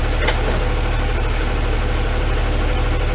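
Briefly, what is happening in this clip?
Garbage truck's engine idling, a steady low hum heard from inside the cab, with a few faint clicks.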